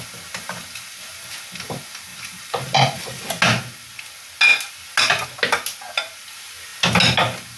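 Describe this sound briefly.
A wooden spoon knocking and scraping in a metal cooking pot as stiff ugali is stirred and scooped out, in irregular sharp knocks.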